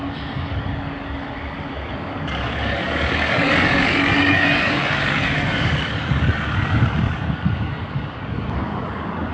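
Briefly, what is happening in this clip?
Road traffic: double-decker buses and cars driving past on a street.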